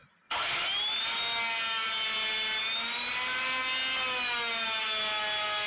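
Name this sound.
wood router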